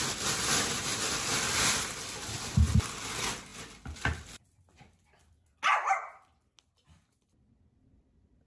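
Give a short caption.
A pot of red stew simmering over a steady low hum, with a few clicks and knocks.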